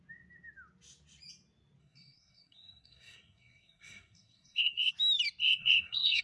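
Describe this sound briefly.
Male Oriental magpie-robin singing.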